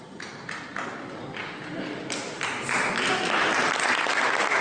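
Audience applauding, swelling to loud, dense clapping about halfway through.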